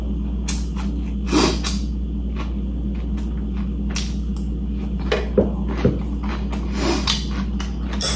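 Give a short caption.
A person eating ramen and gimbap: chewing, with scattered short clinks and knocks of a metal spoon and chopsticks against a stainless steel pot and plate.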